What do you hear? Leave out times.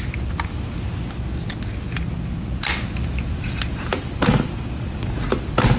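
Hard plastic toy parts clicking and tapping as they are handled and snapped together: a Supergirl kiddie-meal figure being fitted onto its yellow plastic base. The sharp clicks come at irregular intervals, about a dozen loud ones among fainter taps.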